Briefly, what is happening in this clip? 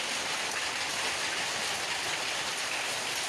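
Heavy downpour mixed with hail pelting wet concrete paving: a steady, dense hiss of countless impacts that holds even throughout.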